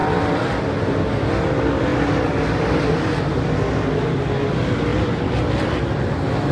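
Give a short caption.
Dirt-track modified race cars running on the track, engines wavering up and down in pitch.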